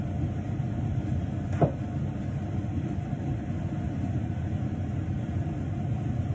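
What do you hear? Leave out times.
Kitchen range hood extractor fan running steadily with a constant hum, and three short clicks over it.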